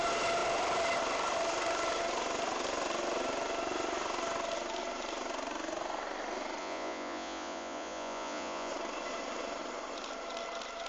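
Air ambulance helicopter lifting off and climbing away overhead: a steady high turbine whine over rotor noise, very loud at first and easing off a little as it moves away.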